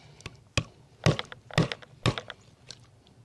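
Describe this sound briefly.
A heavy knife chopping through bones on a wooden board.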